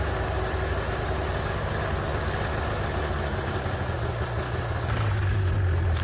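Yamaha Phazer snowmobile's two-stroke twin idling steadily just after a cold start in deep cold, exhaust smoking. It gets a little louder about five seconds in.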